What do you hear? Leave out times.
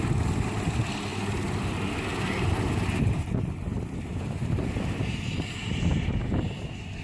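Helicopter on the tarmac with its rotors turning and engines running.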